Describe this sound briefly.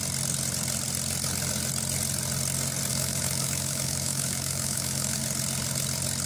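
Supermarine Spitfire's V12 piston engine idling steadily, its propeller turning.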